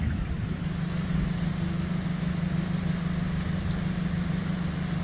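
A boat engine running steadily at low speed, its low hum strengthening about a second in, over an even rushing noise of water and wind.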